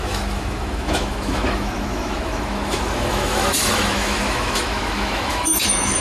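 Midtown Manhattan street traffic rumbling steadily, heard through the open doors of a street elevator. A sharp clunk sounds about five and a half seconds in, followed by a faint high steady tone.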